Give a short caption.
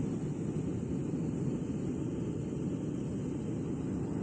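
Hot air balloon propane burner firing in three blasts.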